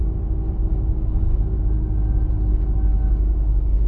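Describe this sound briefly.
ADL Enviro400 double-decker bus under way.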